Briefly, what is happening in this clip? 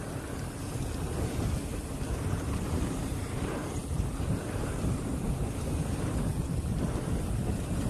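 Mountain bike rolling fast down a packed-dirt trail: a steady rumble of tyres on dirt mixed with wind on the microphone, broken by a few brief rattles of the bike over bumps.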